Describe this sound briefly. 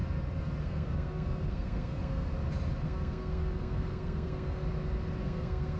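Volvo 235EL excavator's diesel engine and hydraulics running under work, heard from inside the cab: a steady low drone with hydraulic whine tones that come and go. A few short knocks.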